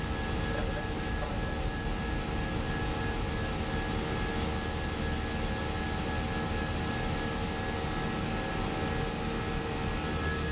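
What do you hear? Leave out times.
Steady cabin noise in an Airbus A319 cockpit during the climb after takeoff: a low rumble and an even rush of airflow, with a few steady whining tones running through it.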